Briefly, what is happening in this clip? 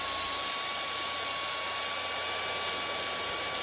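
Electric drill with a steel twist bit grinding the head off a rivet in an aluminium door hinge.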